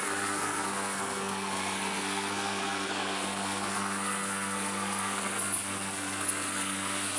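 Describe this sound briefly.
EGO Power+ 56V cordless push lawn mower running and mowing grass. Its battery-powered motor and spinning blade give a steady, even hum over a whirring rush of air and cut grass.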